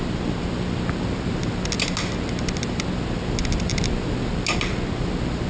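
Two compound bows shot one after the other, each release a sharp snap: the first about one and a half seconds in, the second about four and a half seconds in, with faint ticks between.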